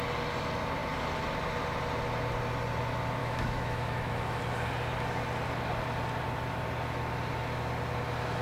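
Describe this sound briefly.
Ship's deck crane lowering a heavy load: a steady low machinery drone with a whine of several steady tones.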